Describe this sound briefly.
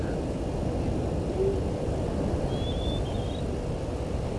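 Open bush ambience.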